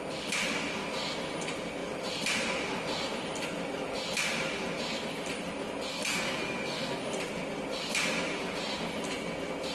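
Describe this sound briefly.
CTSS 33 automatic wire cutting and stripping machine running on compressed air.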